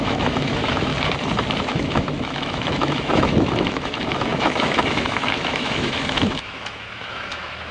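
Wind buffeting and rolling noise of bicycles in motion, a rough, crackling rush with scattered clicks and rattles, which drops away suddenly about six seconds in to a quieter low hum.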